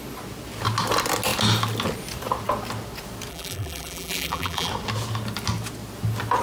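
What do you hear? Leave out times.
Handling noise from a die-cast toy semi truck and trailer being picked up, turned and set down on cloth: irregular clicks and taps with stretches of rustling.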